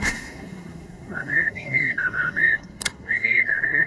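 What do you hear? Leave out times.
A person whistling a short tune in two phrases.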